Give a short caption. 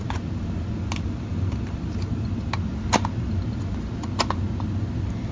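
Scattered light clicks and taps of a VW speedometer's cover and trim ring being handled and fitted by hand, over a steady low hum.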